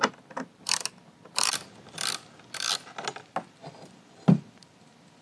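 Ratchet wrench turning out a 7/16 bolt on a floor scrubber's pedal bracket: a run of short, faint ratcheting strokes, one every half second or so, with a single knock near the end.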